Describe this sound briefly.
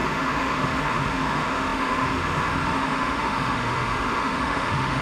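Milling machine running steadily, its spindle motor and drive giving a constant whine over a low hum.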